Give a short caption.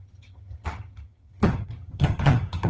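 Feet stomping on a wooden floor: one heavy stomp, a lighter one.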